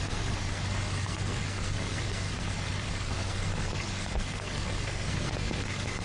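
Background noise of an old optical film soundtrack: a steady hiss and low hum with scattered faint clicks and pops.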